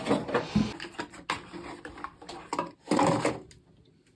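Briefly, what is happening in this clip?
Packaging rustling and parts knocking as vacuum-cleaner accessories are taken out of their box: three bursts of handling noise with small clicks.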